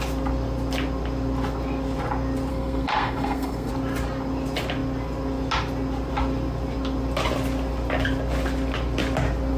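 Chef's knife cutting a red onion on a cutting board: irregular sharp knocks of the blade striking the board, the loudest about three seconds in, over a steady low hum.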